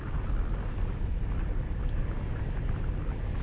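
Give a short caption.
Ford Ranger FX4 Max pickup driving: steady engine and road rumble with many small rattles.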